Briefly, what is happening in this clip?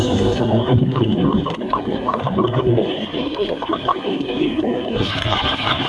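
Scuba diver breathing through a regulator underwater.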